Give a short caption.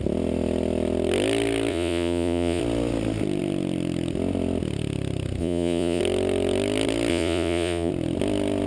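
Off-road vehicle engine revving up and falling back over and over as the throttle is worked.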